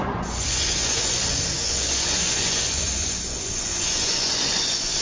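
An imitated snake hiss: a long 'sss' that begins about half a second in and swells and fades several times.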